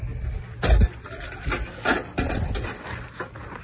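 Wire-mesh live trap rattling and clinking as it is handled, with a few sharp metal knocks: one about a second in and several more two to three seconds in.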